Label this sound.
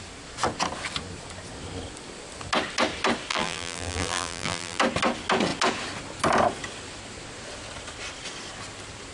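hammering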